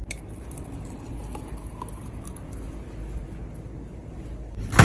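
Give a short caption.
Kitchen preparation sounds: flour and liquid going into a glass bowl and the batter being stirred.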